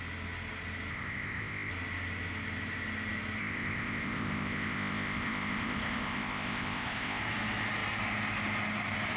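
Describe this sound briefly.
Heavily loaded diesel trucks climbing a steep hill, their engines pulling hard under load. The engine drone grows steadily louder as they approach and pass.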